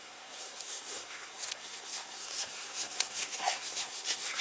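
Steel knife slicing frozen beef cheek meat from a cow's head: a run of short, faint rasping cuts, with one sharp click a little after three seconds.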